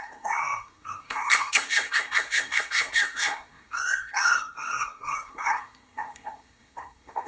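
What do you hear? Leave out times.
Litter of 24-day-old beagle puppies whining and yelping almost continuously, many short high calls overlapping.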